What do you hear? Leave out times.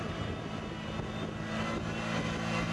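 Riding rice transplanter's engine running steadily.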